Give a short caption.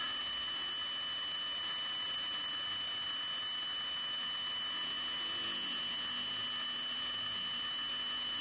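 Helicopter turbine engines running on the ground, a steady high whine over a rushing noise.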